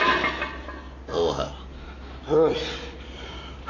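A man breathing hard and groaning after a heavy set of machine chest flies: a loud breathy exhale at the start, then two short strained groans.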